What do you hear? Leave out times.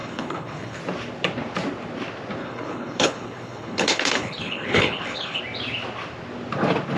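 Small plastic Lego Technic pieces clicking as they are handled and snapped together: scattered sharp clicks.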